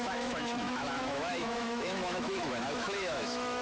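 Renault Clio rally car's engine revving at high rpm as it is driven hard through a stage, its pitch rising and falling with the throttle and gear changes, with a voice over it.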